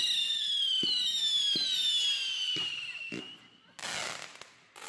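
Fireworks going off: a loud whistling firework, its shrill tone sliding slowly downward for about three seconds, with a few pops under it. Near the end come two short loud hissing rushes, about a second apart.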